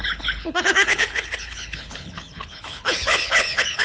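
High-pitched giggling laughter, a quick string of short laughs that comes in two runs, the second near the end.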